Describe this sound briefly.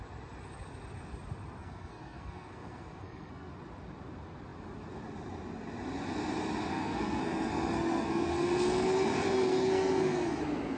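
Fire ladder truck's sirens as it pulls out on a call.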